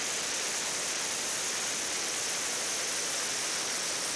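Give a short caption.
Steady rushing hiss of wind and road noise picked up by a camera riding on a moving bike, with no engine note to be heard.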